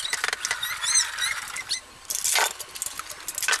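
Pliers prying apart a plastic laptop battery casing: faint clicks, a short run of high squeaks about a second in, and a sharp crack of plastic about two and a half seconds in.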